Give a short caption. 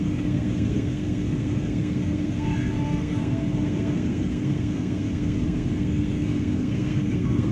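Steady cabin noise inside an Airbus A320-family jet airliner in flight: an even roar of engines and airflow with a constant low hum.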